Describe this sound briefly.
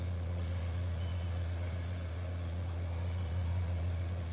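A steady low hum, unbroken for the whole stretch.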